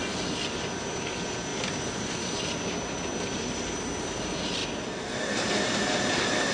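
Signature folder gluer running: a steady mechanical hum of belts and rollers with a thin high whine over it, growing louder about five and a half seconds in.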